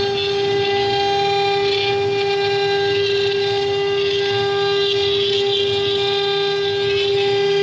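CNC router spindles running at a steady high-pitched whine while their bits carve pine wood, with a rasping cutting noise that rises and falls as the bits move through the wood.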